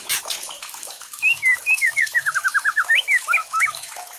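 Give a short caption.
White-rumped shama singing in quick phrases of repeated sliding whistled notes, broken by many sharp, dry clicks: the loud crackling 'kretekan' calls of an agitated murai batu.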